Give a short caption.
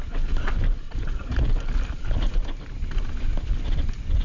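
Mountain bike descending rough, rocky singletrack: a constant run of irregular knocks and rattles as the bike and its suspension fork hit rocks and roots, over a heavy low rumble.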